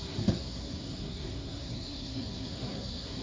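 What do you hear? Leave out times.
Steady hum and hiss of running aquarium equipment.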